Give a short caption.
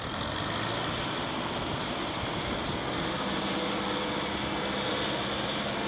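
Kubota M6040SU tractor's diesel engine running steadily under load while tilling a field.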